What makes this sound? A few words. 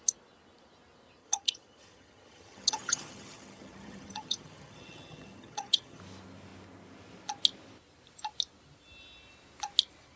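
ticking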